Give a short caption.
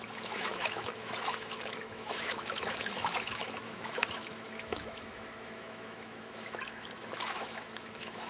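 River water lapping and trickling close by.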